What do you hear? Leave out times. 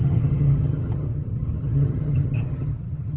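Motorcycle engine running under way.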